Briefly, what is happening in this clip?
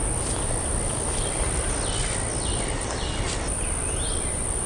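A steady high-pitched insect trill.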